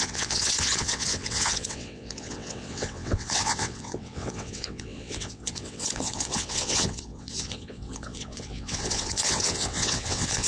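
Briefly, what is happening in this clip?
Aluminium foil wrapper of a Lotte chocolate bar being peeled and torn open by hand.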